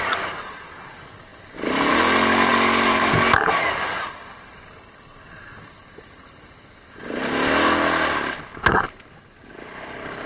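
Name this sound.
ATV engine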